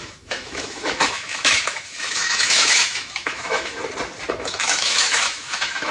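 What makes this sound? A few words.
packaging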